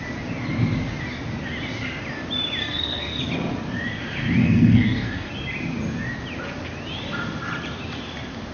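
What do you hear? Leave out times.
Birds chirping and whistling throughout.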